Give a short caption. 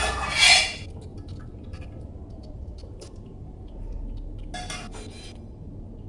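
Stainless-steel kitchenware clinking and clattering as pieces of steamed taro are put onto a perforated steel steamer plate in a steel bowl: a few light clinks.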